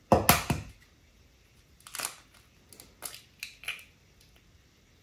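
An egg cracked on the rim of a bowl with a short crunchy burst about half a second in, then a few faint clicks of eggshell as the yolk is passed between the shell halves to separate it from the white.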